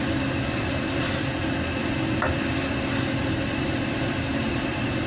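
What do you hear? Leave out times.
Kitchen knife cutting raw chicken thigh on a wooden cutting board.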